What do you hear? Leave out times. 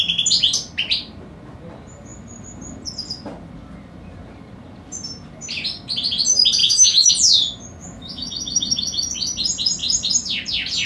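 European goldfinch singing.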